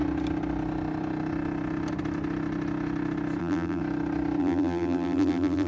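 Peugeot Speedfight 2 scooter's two-stroke engine idling steadily, swelling slightly about four and a half seconds in.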